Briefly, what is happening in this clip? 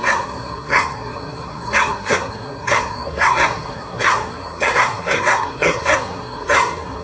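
Dog barking repeatedly in quick, irregular runs of short barks, with a few brief pauses between runs.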